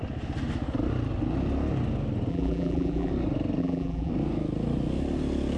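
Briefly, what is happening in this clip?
KTM 350 four-stroke single-cylinder enduro motorcycle engine ridden hard, its revs rising and falling over and over as the rider works the throttle and gears.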